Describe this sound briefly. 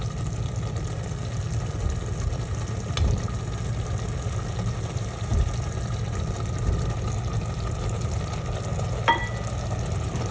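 Eggplant and potato curry simmering in a steel pot with a steady sizzling hiss. There are a few scattered clicks and knocks.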